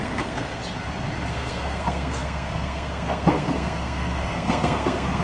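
JR West KiHa 120 single-car diesel railcar approaching over pointwork, its diesel engine giving a steady low rumble that grows slightly louder. Its wheels clack now and then over the rail joints and points.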